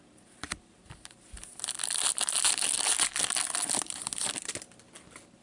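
A foil trading-card pack torn open by hand and its wrapper crinkled. There are a few light clicks first, then a dense crackling from about one and a half seconds in that lasts about three seconds.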